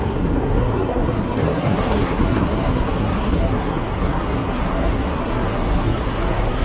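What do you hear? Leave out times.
Small ocean waves breaking and washing through shallow water in a steady rush, with wind buffeting the microphone.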